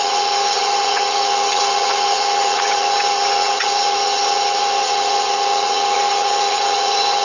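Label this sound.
machine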